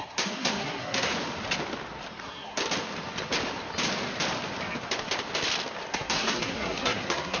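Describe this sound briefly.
Aerial fireworks shells bursting in quick succession: a dense run of loud bangs and crackles, many close together, with no let-up.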